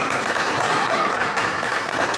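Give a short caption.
A group of people applauding.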